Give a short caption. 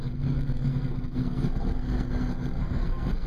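Mazdaspeed3's turbocharged four-cylinder engine running under load at track speed, heard from inside the cabin, with a steady drone and road noise.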